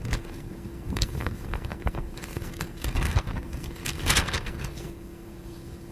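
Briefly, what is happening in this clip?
Pages of a Bible being turned and handled at a podium: soft paper rustles coming in short spurts.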